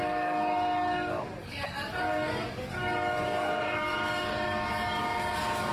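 Leading Union Pacific diesel locomotive's air horn sounding its chord of several steady notes for the grade crossing. One long blast ends about one and a half seconds in, and another starts about three seconds in and holds, over the rumble of the passing train.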